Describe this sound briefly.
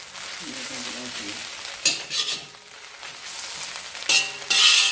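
Food frying and sizzling in a hot pan while a spatula stirs it.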